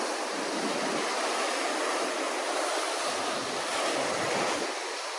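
Ocean swell breaking and washing over a rock ledge, a steady rush of white water that swells a little about two-thirds of the way through.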